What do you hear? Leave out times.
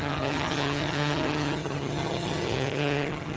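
Several junk cars' engines running hard down a drag strip.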